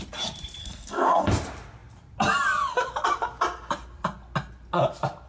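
A pug's short rough noises: a longer one about a second in, then a quick run of short sharp ones at about two to three a second.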